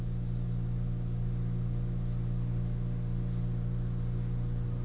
Sanmin, Kaohsiung - In the hotel room